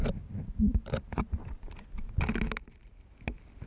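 Muffled underwater knocks, clicks and rumbles picked up by a submerged camera as a spearfisher moves through the water, with a quick cluster of knocks near the middle.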